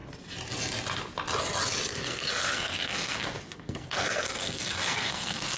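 A sheet of paper being torn slowly along the wavy edge of a tear ruler, in two long pulls with a short break about four seconds in.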